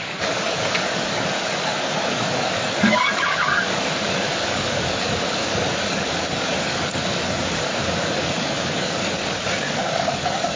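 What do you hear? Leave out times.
Grinding wheel running against an air breaker hammer piston as it turns in the chuck, with coolant pouring and spraying.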